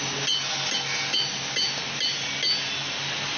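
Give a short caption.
A copper hammer tapping a steel bolt into the side of a forging-hammer piston.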